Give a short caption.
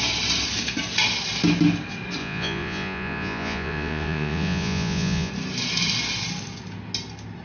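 Crisp masala puffed rice rustling and pouring as it is scooped with a spoon from a steel bowl into a steel tin, in repeated scoops, with the spoon scraping and clicking now and then against the steel.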